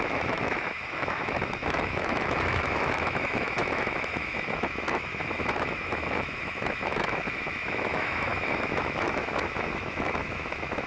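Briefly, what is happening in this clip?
Wind buffeting the microphone of a motorcycle-mounted camera while riding, over the steady running of a Derbi Terra Adventure's 125cc single-cylinder engine at cruising speed.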